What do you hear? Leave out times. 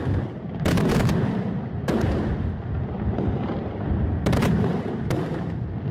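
Daytime fireworks display.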